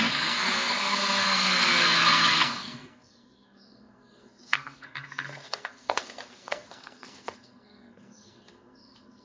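Countertop blender running for about three and a half seconds, churning a thick cake batter as flour is added a little at a time, then switched off abruptly. A few seconds later a plastic bag is crinkled and rustled by hand.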